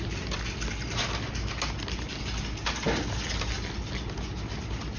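Steady low hum of store background noise, with a few short sharp clicks and taps near the middle.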